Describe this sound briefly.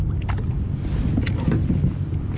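Sounds of a kayak on the water: a steady low wind-and-water rumble with a few short, light knocks and clicks scattered through it.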